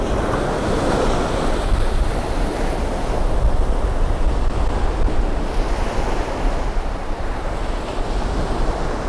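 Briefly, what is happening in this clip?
Small ocean waves breaking and washing up a sandy beach.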